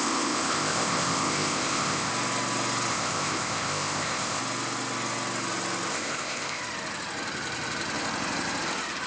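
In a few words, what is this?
lawn mower engine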